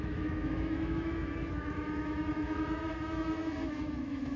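A pack of Legend race cars, their Yamaha motorcycle engines running hard together on a dirt oval; the engine pitch falls in the last second or so as the cars go by.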